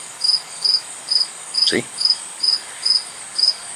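A cricket chirping steadily, short high-pitched chirps at a little over two a second.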